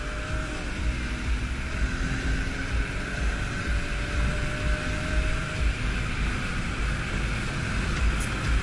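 Car interior at high speed under hard acceleration: a faint engine tone climbing slowly through a gear, buried under heavy, choppy road and wind rumble.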